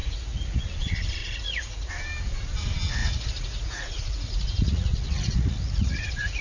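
Small birds chirping, scattered short calls that glide up and down, over a steady low rumble.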